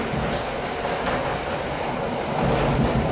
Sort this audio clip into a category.
Soundscapes > Indoors